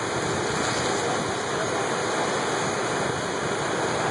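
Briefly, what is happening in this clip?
Steady, loud rushing of fire hose water streams being put onto a burning house.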